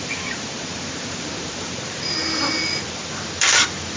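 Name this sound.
camera shutter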